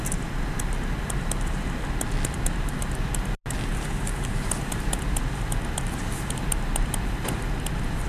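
Steady low room rumble with light, irregular clicks of a stylus tapping on a tablet screen as an equation is handwritten. The sound cuts out for an instant about three and a half seconds in.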